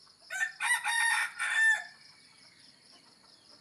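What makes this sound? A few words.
rooster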